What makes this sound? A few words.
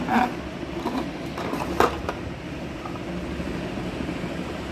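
plastic packaging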